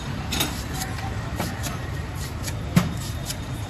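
Kitchen knife clicking and knocking against a cutting board a few times at irregular intervals as vegetables are handled and cut, with one louder knock about three seconds in. A steady low traffic rumble runs underneath.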